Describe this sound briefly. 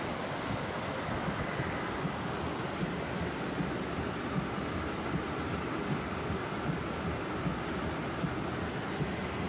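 Steady rush of muddy floodwater running down a street, with rain, heard from inside a car.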